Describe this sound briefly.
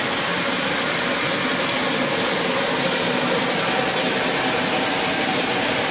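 EVA spiral hose extrusion line running: a steady, loud mechanical whir and hiss from its motors.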